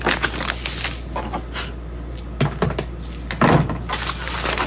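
Paper seed packets rustling and tapping as a stack is handled and shuffled through by hand, a string of irregular light clicks and crinkles with a louder rustle about three and a half seconds in.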